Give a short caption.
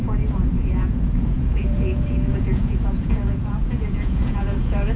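Cabin noise of a Boeing 757-232 with Pratt & Whitney PW2037 engines on landing, heard inside the cabin: a steady rush of airflow and engine noise.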